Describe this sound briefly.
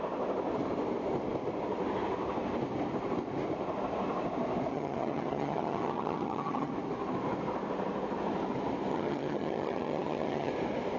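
Steam-hauled train of vintage passenger coaches passing close by.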